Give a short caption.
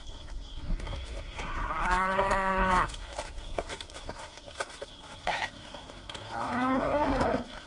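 Cows mooing.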